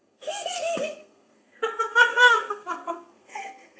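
Women laughing: a short burst about half a second in, then a longer, louder run of laughter from about two seconds, trailing off in smaller giggles.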